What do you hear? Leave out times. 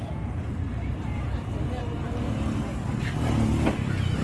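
Play-park ambience.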